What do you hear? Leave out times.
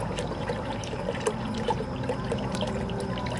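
Automatic bell siphon draining a grow-media bucket at full discharge: water pours steadily from a PVC pipe into the bucket below, splashing and trickling.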